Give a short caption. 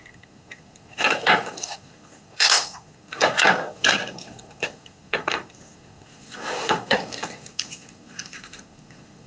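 Hard plastic parts of a gel blaster clicking, knocking and scraping as the selector switch is worked back into the plastic receiver shell on a wooden bench.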